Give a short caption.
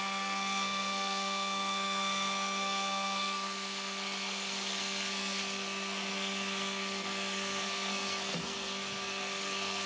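Wood copy shaper machine running, its spindle cutter and sander working a wooden part: a steady motor hum and whine over a hiss of cutting. The higher tones shift a few times.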